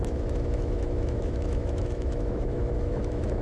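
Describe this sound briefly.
Motorcycle cruising at steady speed on the open road in a dust storm: a steady engine hum under heavy wind buffeting on the microphone.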